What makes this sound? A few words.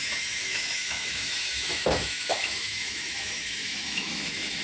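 clicks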